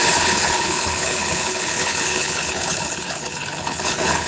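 Electric kitchen mixer grinder motor running with a steady whirring hiss, starting abruptly and easing a little.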